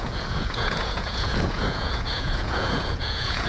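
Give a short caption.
Mountain bike ridden fast down a rough, muddy trail: a steady rumble and rattle of tyres and frame over the ground, with a high buzz from the bike that starts and stops in short spells.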